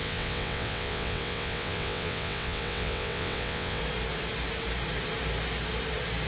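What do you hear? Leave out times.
Glassblowing torch burning with a steady rushing hiss, over a faint steady hum.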